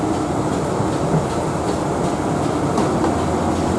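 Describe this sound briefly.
Steady mechanical rumble inside an airport jet bridge.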